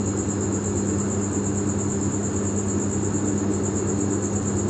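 A cricket trilling steadily at a high pitch, over a faint low electrical hum.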